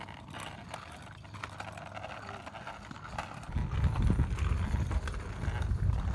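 Child's kick scooter rolling along a concrete sidewalk, its small wheels clacking over the slab joints, with a heavier low rumble from about three and a half seconds in as it comes close.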